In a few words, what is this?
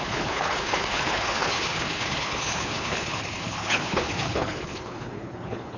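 vehicle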